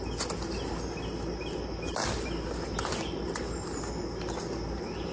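Cabbage head being harvested from its stalk: one sharp crack about one and a half seconds in, with a few lighter snaps and leaf rustling around it.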